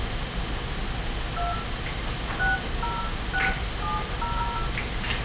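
Phone keypad dialing a number: about six short touch-tone (DTMF) beeps, each two notes sounded together, spaced over roughly three seconds, followed by a few clicks near the end.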